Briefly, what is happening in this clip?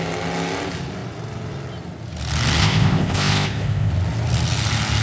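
Demolition derby cars' engines revving hard, the pitch swelling and falling again and again.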